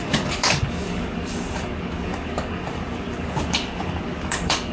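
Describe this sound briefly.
Cardboard boxes being handled and opened by hand: scattered taps and clicks of cardboard.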